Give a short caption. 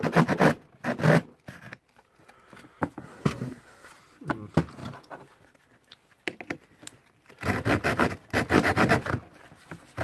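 Small hand saw cutting through thin plywood.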